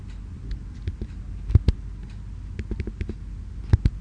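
Laptop keys being tapped: irregular single clicks, with a louder click a little under two seconds in and a quick louder pair near the end, over a faint low hum.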